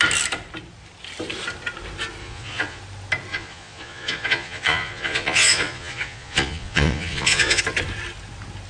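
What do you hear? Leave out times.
Hand ratchet with an 18 mm socket clicking in quick runs with pauses and a few metallic knocks, as the front brake caliper bracket bolts are run down snug before torquing.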